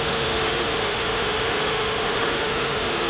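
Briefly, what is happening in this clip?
TimberKing 1220 bandsaw mill running steadily, its engine turning at a constant speed while the band blade saws through a mesquite log.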